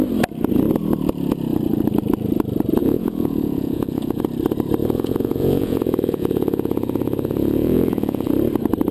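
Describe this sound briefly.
Trials motorcycle engine running at low revs with repeated short throttle blips, its pitch rising and falling with each blip.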